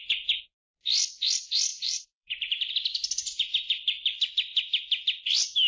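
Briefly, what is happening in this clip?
Olive-winged bulbul (kapas tembak) singing.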